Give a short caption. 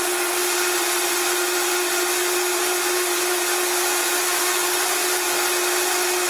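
Vitamix blender running at high speed, blending watermelon and cucumber chunks into a smooth liquid.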